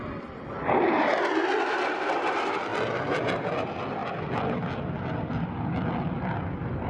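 F-35A's Pratt & Whitney F135 jet engine passing in a fly-by: loud jet noise comes in suddenly about a second in and slides down in pitch, then carries on as a crackling rumble.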